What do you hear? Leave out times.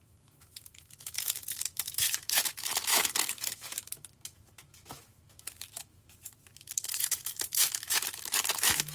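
2019 Topps Update baseball card packs, with foil wrappers, being torn open and crinkled by hand one after another.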